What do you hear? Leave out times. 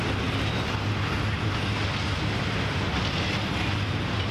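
Double-stack intermodal container train rolling past, its well cars' wheels making a steady, loud rumble on the rails.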